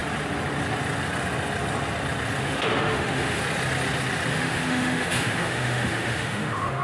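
Hyundai Accent sedan's engine running slowly and steadily as the car pulls into a garage bay and onto the ramp. A sudden loud burst sounds about two and a half seconds in.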